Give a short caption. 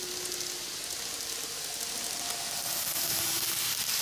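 N-gauge model train, a KATO ED79 electric locomotive with passenger coaches, running on plastic-based superelevated track: a fine rattling hiss of many small wheel clicks.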